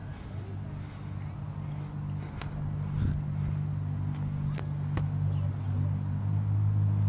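Steady low rumble of a bicycle ride, growing louder, with a few sharp clicks and knocks from the bike as it rolls off the grass onto pavement.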